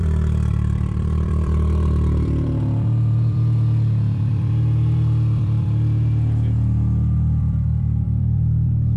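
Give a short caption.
Big-turbo Mitsubishi Lancer Evo 4G63 four-cylinder idling loudly through a side-exit exhaust just ahead of the front wheel, at its first start-up after the build and not yet mapped.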